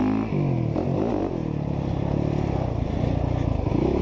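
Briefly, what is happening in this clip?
Dirt bike engine on a motocross track, revving up and dropping back again and again as the rider accelerates through the gears and backs off for corners.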